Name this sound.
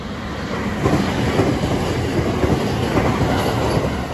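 train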